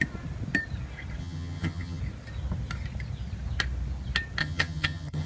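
Metal spoon clinking against a small ceramic bowl while stirring, about nine sharp clinks at uneven intervals that come closer together near the end, several with a brief ringing tone.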